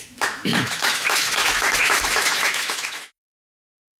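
Audience applauding, starting about half a second in and building quickly, then cut off suddenly a little over three seconds in.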